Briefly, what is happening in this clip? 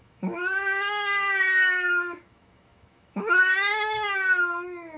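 Domestic tabby cat yowling a territorial threat at another cat outside the window: seven long, wavering yowls with short pauses between.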